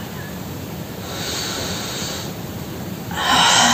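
A woman's slow deep breathing in a yoga breathing exercise: a soft inhale about a second in, then a strong exhale through the mouth starting suddenly near the end.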